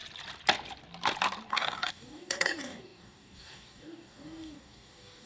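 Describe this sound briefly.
Red plastic party cups handled.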